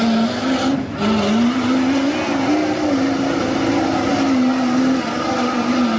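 Lifted Ford Super Duty pickup's engine held at high revs while it spins doughnuts in deep mud, tyres churning and flinging mud. The engine note wavers up and down, dropping briefly about half a second and again about a second in.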